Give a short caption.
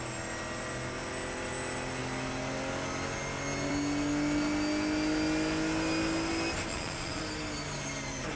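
Porsche 991 GT3 Cup race car's flat-six engine heard from inside the cockpit, driven at moderate revs on a warm-up lap.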